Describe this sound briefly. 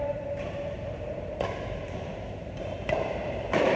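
Badminton rackets striking a shuttlecock during a rally: about six sharp hits at uneven intervals.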